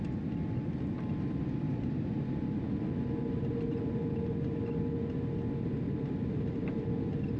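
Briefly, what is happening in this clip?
Jet airliner cabin noise around landing.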